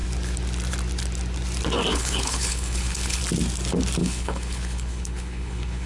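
Packaging crinkling and rustling as items are handled in a cardboard box, with a few sharp knocks about four seconds in and another near the end, over a steady low hum.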